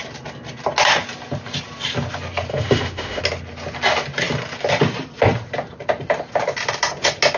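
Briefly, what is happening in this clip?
A metal pry tool clicking and scraping around the rim of an oven-heated headlight as the lens is worked against its softened glue. Irregular small clicks and knocks.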